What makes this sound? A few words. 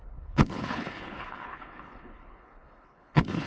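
rifle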